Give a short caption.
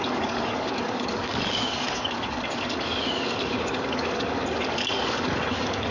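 Wild birds calling: scattered short chirps and sliding whistled notes.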